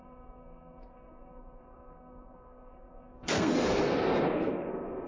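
A single rifle shot from a custom Magnum Research Mountain Eagle in 28 Nosler about three seconds in. The sharp report trails off in a long fading tail of about two seconds.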